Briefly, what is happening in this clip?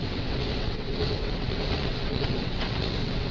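Diesel railcar running at speed, heard from inside: a steady, loud rumble of wheels on the rails and engine, with a faint hum.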